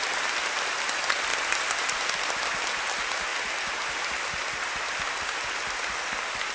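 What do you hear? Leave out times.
A large seated audience applauding.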